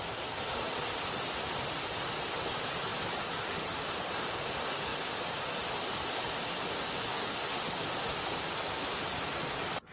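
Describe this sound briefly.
Small waterfall splashing over rocks into a shallow pool: a steady rush of falling water.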